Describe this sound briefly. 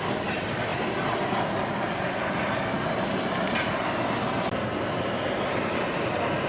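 Handheld butane blowtorch running with a steady hiss of the flame as it sears food.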